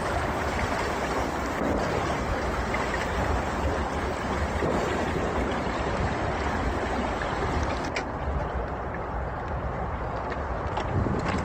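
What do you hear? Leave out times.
Water rushing and lapping along the hull of a sailboat under sail, a steady wash with no engine running. A few faint knocks come through, about three in all.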